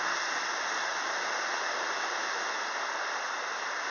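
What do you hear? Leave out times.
Steady, even hiss of outdoor background noise.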